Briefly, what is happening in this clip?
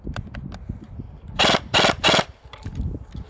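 Airsoft gun firing in bursts: a few short bursts.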